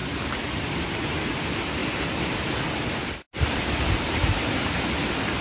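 Steady hiss of rain falling, cutting out completely for a split second a little past halfway, with a few low thumps just after.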